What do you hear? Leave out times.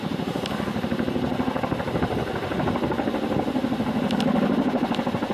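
Boeing Chinook tandem-rotor helicopter flying low overhead, its twin rotors making a fast, even beating.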